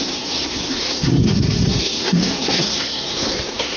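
Water spraying from a plastic watering can's rose head onto loose soil, a steady hissing trickle. A couple of low thuds come about a second and a half and two and a half seconds in.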